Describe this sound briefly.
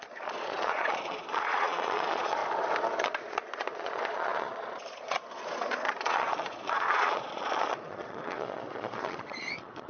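Skateboard wheels rolling over asphalt and ramps, swelling and fading as the boards pass, with sharp clacks and knocks of board pops and landings.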